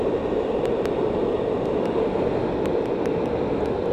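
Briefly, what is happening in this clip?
Skateboard wheels rolling fast down an asphalt road.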